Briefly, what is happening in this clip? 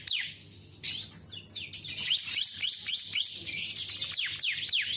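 A caged prinia (prenjak) singing: quick chirping phrases and trills.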